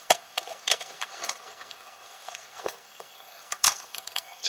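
Scattered sharp knocks and clicks of a pipe and its fittings being handled and shifted into place, the loudest about a third of a second in, near one second, and near four seconds.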